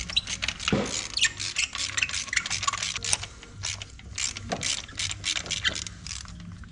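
Hand ratchet wrench clicking in quick irregular runs of strokes while bolts on top of the engine are turned.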